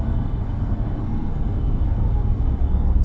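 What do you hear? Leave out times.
Steady engine and road rumble of a moving vehicle heard from inside it, with short horn toots.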